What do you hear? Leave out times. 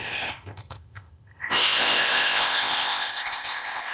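A rattling clatter with a few sharp clicks.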